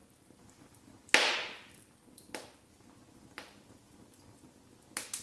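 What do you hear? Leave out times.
Wood logs burning in a fireplace: a steady low rush of flame with scattered sharp crackles and pops.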